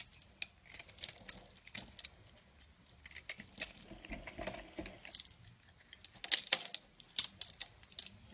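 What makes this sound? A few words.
soap carving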